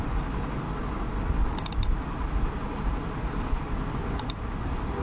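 A few sharp computer mouse clicks, a quick cluster about one and a half seconds in and a couple more near the end, over a steady low background hum.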